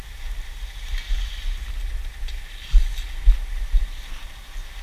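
Wind buffeting the microphone: an irregular, gusting low rumble with a faint steady hiss above it.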